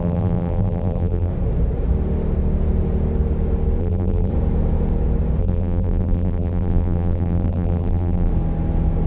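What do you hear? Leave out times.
Chevrolet Corvette C6's 6.0-litre LS2 V8 engine at speed, heard from inside the cabin over heavy road and wind rumble. Its pitch rises.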